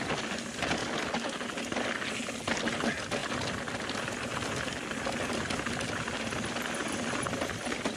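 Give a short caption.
Mountain bike descending a rough, rocky trail at speed: tyres rumbling and the bike clattering over rocks, with many small knocks and a constant rushing noise.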